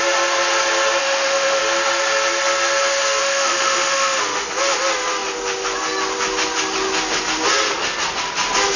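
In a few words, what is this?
steam whistle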